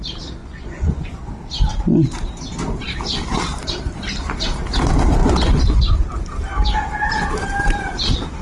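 Domestic pigeons flapping their wings in repeated flurries as they crowd in to feed, the loudest flurry a little past halfway.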